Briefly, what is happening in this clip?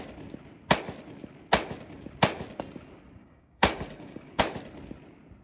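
AR-15-style rifle firing single shots, each crack ringing out across the open range.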